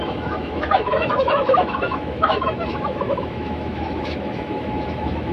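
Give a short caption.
A flock of domestic white turkeys gobbling in repeated loud bursts.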